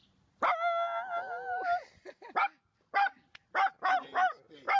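Italian greyhound barking: one long, high, wavering bark about half a second in, then a run of about six short, sharp barks.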